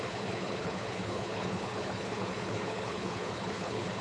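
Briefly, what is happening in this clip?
Kitchen range hood exhaust fan running, a steady hum with an even hiss.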